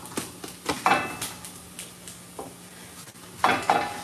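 A spatula knocking and scraping against a cast-iron skillet of frying shredded potatoes, with about four separate knocks, over a steady low hum.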